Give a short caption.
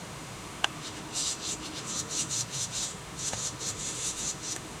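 Fledgling barn swallows twittering in rapid clusters of short, high chirps: the begging calls of young birds being fed by their parents.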